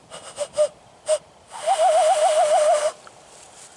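Hand whistle blown through cupped hands. A few short breathy puffs, some catching a brief note, then a wavering note of about a second over a rush of breath, its pitch fluttering up and down about six times a second.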